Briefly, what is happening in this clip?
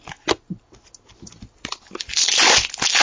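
Foil trading-card pack wrapper being torn open and crinkled: a few scattered light clicks and rustles.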